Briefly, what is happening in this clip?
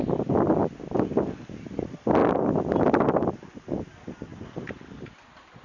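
Loud rustling and buffeting noise right on the microphone.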